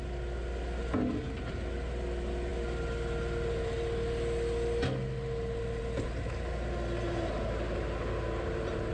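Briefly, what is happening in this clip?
Skid-steer loader's diesel engine running steadily, heard from inside the cab, with a whine that starts and stops as the arms and bucket are worked.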